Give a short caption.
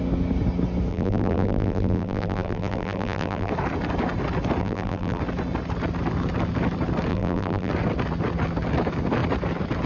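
Jet boat running at speed on a river: a steady engine drone with water rushing under the hull and wind buffeting the microphone.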